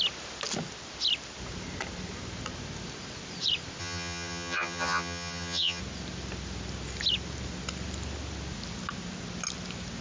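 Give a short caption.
Food preparation on a wooden cutting board: a knife knocking and scraping on the board, and chopped fat, dried chives and shredded dried meat tipped into a wooden bowl, making scattered sharp clicks and knocks.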